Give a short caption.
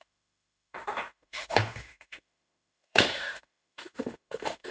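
Cardboard shipping box being handled on a wooden tabletop: scattered knocks and scrapes as it is turned over.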